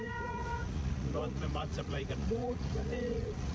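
A vehicle horn sounds once, a steady tone held for under a second near the start, over the continuous rumble of scooter, motorbike and car engines in slow city traffic.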